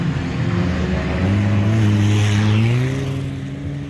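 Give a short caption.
Four-cylinder enduro race cars on a dirt oval, their engines revving up and down through the turns. Several times a car passes close by with a loud rush.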